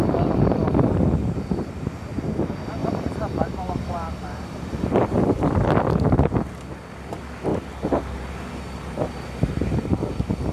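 Jeepney engine running and the vehicle jolting and knocking over a rough dirt road, heard from its roof with wind on the microphone. Passengers' voices come and go above it.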